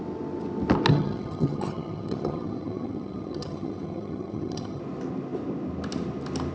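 Several scattered light clicks, irregularly spaced, over a low steady room hum.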